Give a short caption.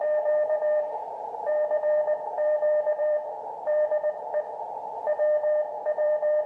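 A Morse code (CW) signal received on an Elecraft KX2 HF transceiver on the 20-metre band: one steady-pitched beep keyed on and off in dots and dashes, over a steady hiss of band noise narrowed by the receiver's CW filter.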